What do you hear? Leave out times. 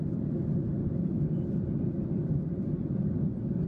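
Steady, loud cabin noise of an airliner in flight, the even low rush of engines and airflow heard from inside the cabin.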